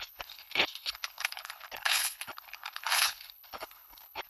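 Foil trading-card pack wrappers crinkling and cards being handled, a run of small crackles with two louder rustles about two and three seconds in.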